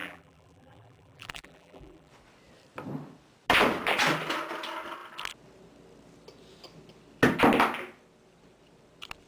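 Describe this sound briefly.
Pool balls being struck with a cue and clacking together, shot after shot: about eight quick runs of sharp clacks, each tailing off in a short rattle.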